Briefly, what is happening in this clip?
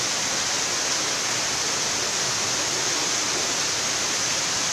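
Heavy rain falling steadily, with rainwater pouring off roof edges.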